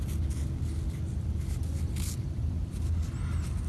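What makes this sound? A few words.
handling noise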